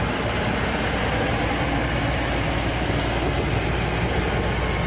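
Steady loud rush of wind and road noise inside an ambulance van's cabin at highway speed, with a low engine drone underneath.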